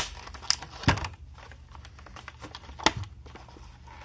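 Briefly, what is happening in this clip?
Stiff clear plastic clamshell packaging handled and pried open by hand: irregular sharp plastic clicks and crackles.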